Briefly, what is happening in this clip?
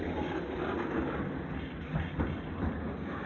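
Container cars of a freight train rolling past: the steady noise of steel wheels running on the rails.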